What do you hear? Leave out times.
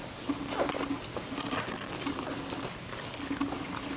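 Newborn poodle puppies suckling at their mother: faint smacking clicks and small rustles.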